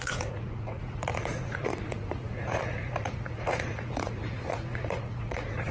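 A thin black chip bitten and chewed close to the microphone: one crisp crunch near the start, then faint, irregular crunching chews.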